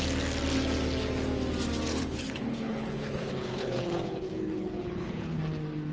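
Pre-1974 production saloon race cars passing close at racing speed, their engine notes falling in pitch as they go by. The heavy low rumble drops away about two and a half seconds in, and another car's engine note comes up near the end as more cars approach.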